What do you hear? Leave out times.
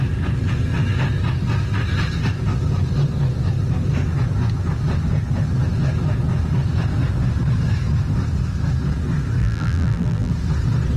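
1927 Baldwin 2-8-0 Consolidation steam locomotive moving slowly tender-first: a steady low rumble with steam hissing and rail clatter.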